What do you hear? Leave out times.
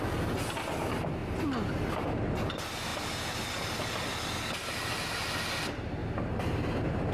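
Industrial winding machine running steadily, its rollers turning as black mesh material winds onto a roll.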